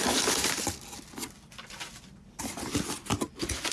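Cardboard shipping box being opened by hand: a blade scraping through the packing tape for about the first second, then scattered knocks and rustles of cardboard as the flaps are pushed back and a padded envelope is pulled out.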